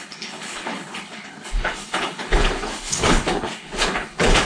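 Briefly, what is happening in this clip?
Household handling noises: short knocks, bumps and rustles.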